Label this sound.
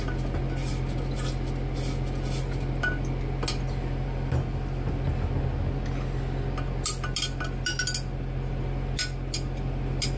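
glassware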